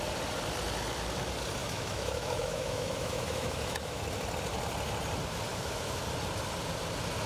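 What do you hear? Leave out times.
Engines of a line of vintage farm tractors running steadily as they drive slowly past one after another.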